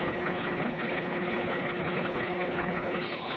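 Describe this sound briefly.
Bandsaw running with a steady hum.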